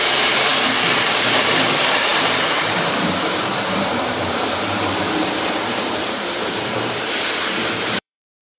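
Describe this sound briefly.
Model railway trains running on the layout: a steady rushing and rattling of wheels on track and small electric motors.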